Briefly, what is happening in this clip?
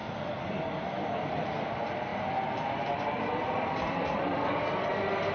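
Delhi Metro Magenta Line train.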